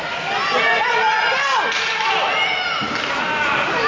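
Hockey spectators shouting and cheering over one another, many voices at once, with a faint knock or two from play on the ice.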